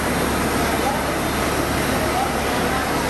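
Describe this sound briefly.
Steady hum of standing locomotives on a busy railway platform, under indistinct chatter of passengers.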